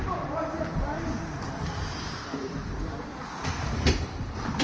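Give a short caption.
Live ice hockey play in an echoing rink: players' voices calling out, with several sharp knocks and slams from sticks, puck and boards.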